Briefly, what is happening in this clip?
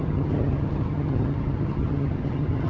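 Gyeonggang Line electric commuter train running steadily along the track, a continuous rumble of wheels on rail.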